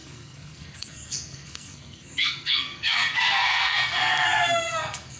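A rooster crowing: two short notes, then a long held note that falls in pitch at the end.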